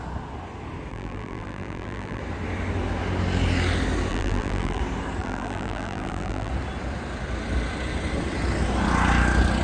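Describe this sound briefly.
Street traffic: a steady engine rumble.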